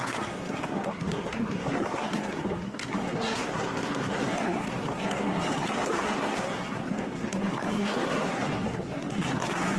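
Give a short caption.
An Irish Setter wading in shallow lake water.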